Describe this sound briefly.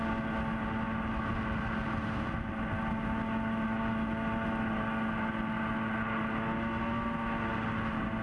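Mini jet boat running under way, its engine holding a steady, nearly unchanging pitch over the rush of water and spray.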